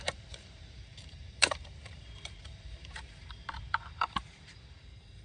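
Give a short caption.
Sharp clicks and light knocks of a plastic fuel pump module housing and its brackets being handled and snapped together.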